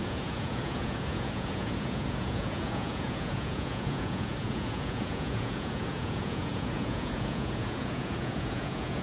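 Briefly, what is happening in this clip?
Waterfall rushing with a steady, even roar.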